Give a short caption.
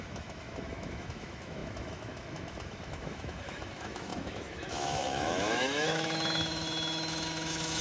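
Handheld rotary cutting saw cutting into the steel body of a garbage truck.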